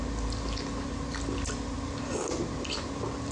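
Close-miked mouth sounds of a person chewing soft plaice flesh: quiet wet clicks scattered through, with one louder smack about three-quarters of the way through.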